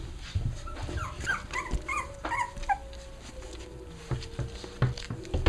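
Five-week-old Cavalier King Charles spaniel puppies playing, letting out a quick string of short, high yips and squeaks partway through, among soft bumps and rustling as they tumble and are handled.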